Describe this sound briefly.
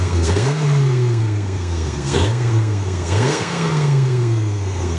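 Dodge Viper RT/10's 8.0-litre V10 revved repeatedly through its side-exit exhaust.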